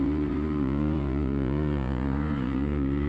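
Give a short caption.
Honda CRF250R dirt bike's single-cylinder four-stroke engine being ridden, the revs rising and falling over and over with throttle and gear changes.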